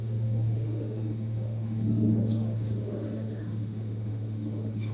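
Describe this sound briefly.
Outdoor background sound: a steady low hum, with insects chirping and a few short, high, falling bird chirps.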